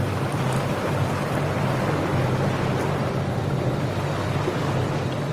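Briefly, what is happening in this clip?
Boat motor running with a steady low drone over the wash of waves and surf.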